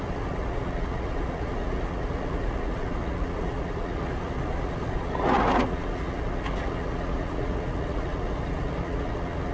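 Steady engine and road noise from a moving vehicle, heard from inside a large vehicle's cab through a dashcam, with a short, louder noise about five and a half seconds in.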